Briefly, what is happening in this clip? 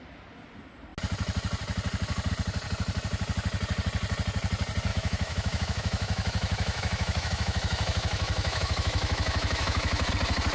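Single-cylinder four-stroke engine of a 2001 BMW F 650 GS motorcycle running, a fast even pulse of firing strokes with a strong low rumble.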